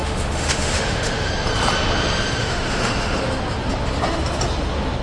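Steady low rumble of heavy vehicle traffic, with a faint high whine that drifts slightly down in pitch through the middle.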